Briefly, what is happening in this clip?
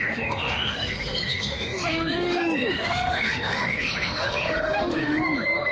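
Many caged white-rumped shamas (murai batu) singing at once in competition: a dense, unbroken chorus of overlapping whistles, trills and harsh calls.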